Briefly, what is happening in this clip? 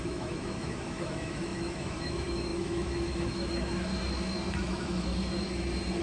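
Airport apron shuttle bus running, heard from inside its passenger cabin.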